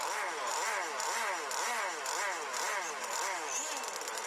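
OSSI F1 RC powerboat's engine running on its stand out of the water, the throttle blipped up and down over and over, about two to three revs a second. It settles to a steadier run near the end.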